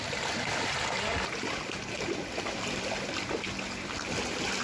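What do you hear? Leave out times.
Small waves washing on the shore and wind.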